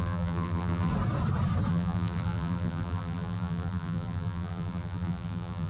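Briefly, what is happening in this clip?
Steady low rumble with a continuous high-pitched insect drone held on one note throughout.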